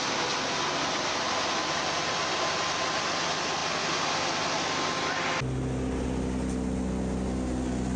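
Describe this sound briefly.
Diesel-engine-driven disc wood chipper running.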